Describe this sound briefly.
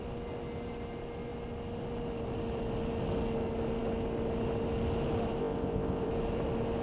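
The Easystar plane's electric motor and propeller whine steadily under heavy wind rush.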